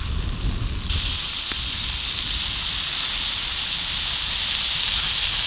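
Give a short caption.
Ribeye steak sizzling on a cast-iron griddle over a crackling wood fire.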